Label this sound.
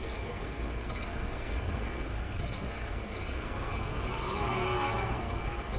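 cricket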